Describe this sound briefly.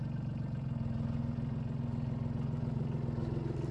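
Kubota 27 hp tractor's diesel engine running steadily under load as it pulls a row cultivator through a field, its level rising and falling in steps.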